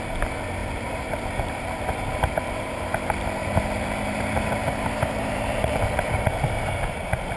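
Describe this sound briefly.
Motorcycle engine running at steady, fairly low revs while riding, its note drifting up and down a little. Under it is a rough, constant rumble and crackle from the tyres on the gravel road and from wind on the microphone.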